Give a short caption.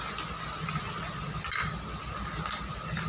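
Small cosmetic containers being handled: a couple of light plastic clicks.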